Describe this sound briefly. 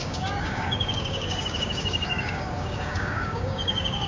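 Wild birds calling by a lake.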